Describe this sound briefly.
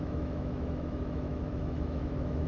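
Volvo B7TL double-decker bus heard from inside the saloon while driving: a steady whine from its engine cooling fan over the engine drone, holding an even pitch throughout.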